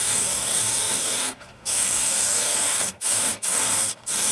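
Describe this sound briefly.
A hand-held chisel cutting into a rough log blank spinning on a wood lathe, making a harsh scraping rasp.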